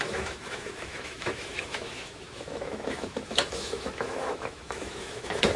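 Green cardstock being handled and folded on a paper trimmer's board: faint rustling of paper with a few scattered light clicks and taps.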